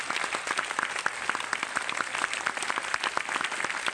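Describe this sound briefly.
Audience applauding.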